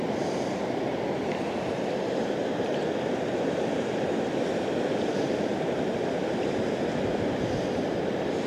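A steady, loud rushing roar, mostly low in pitch, that runs on without a break.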